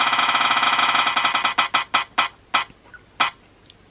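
A spin-the-wheel phone app's ticking sound as the wheel spins. Rapid ticks thin out and slow as the wheel loses speed, the last one about three and a half seconds in as it stops.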